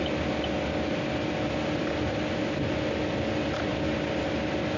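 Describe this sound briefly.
A 2015 Chevy Cruze running with a steady hum.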